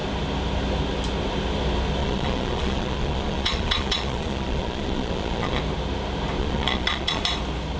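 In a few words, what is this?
glass clinking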